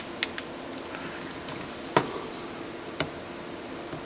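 Light clicks and taps of a soldering iron tip and solder wire against a circuit board's pads and a capacitor's legs while a joint is being soldered. A few faint ticks come in the first half second, a sharper click about two seconds in and another about a second later, over a low steady hum.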